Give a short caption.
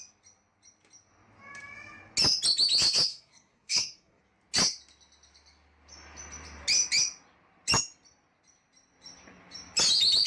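Lovebirds calling: short, shrill, high-pitched calls come in irregular bursts.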